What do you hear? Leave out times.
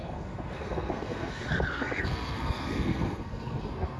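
Two-stroke racing kart engine driving past on the track.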